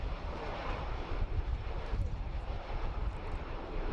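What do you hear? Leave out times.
Boeing 737-800 airliner on final approach with its landing gear down, its twin jet engines making a steady rumbling roar.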